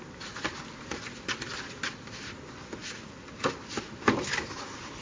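Soft paper rustles and light taps of hardbound sketchbook pages being turned and the books handled, a few separate rustles with a slightly louder one about three and a half seconds in.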